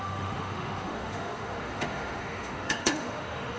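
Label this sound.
truck hood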